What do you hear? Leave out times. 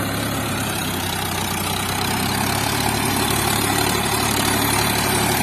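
Indo Farm tractor's diesel engine running steadily under load as it pulls and drives a rotavator tilling the soil.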